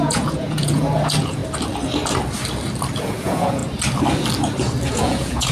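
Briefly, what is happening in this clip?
Close-up eating sounds: a person chewing mouthfuls of rice and curry eaten by hand, with irregular wet mouth clicks and lip smacks.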